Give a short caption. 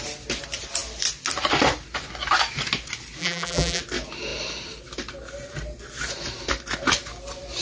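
Plastic card sleeve and clear rigid card holder being handled as a trading card is put away: on-and-off crinkling and rustling with small clicks.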